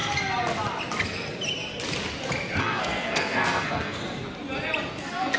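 Badminton rally in a large indoor hall: several sharp cracks of rackets striking the shuttlecock, with footwork and voices echoing in the background.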